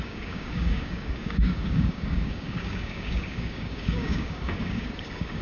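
Sea kayaks moving slowly on calm water: quiet paddle strokes and water lapping, with a single sharp knock about one and a half seconds in.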